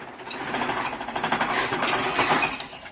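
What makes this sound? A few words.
block machine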